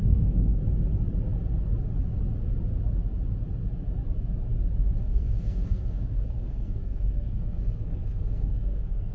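Steady low rumble of city street noise, with a brief faint hiss about five and a half seconds in.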